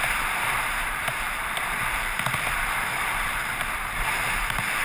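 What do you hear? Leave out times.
Skis sliding and carving on groomed packed snow.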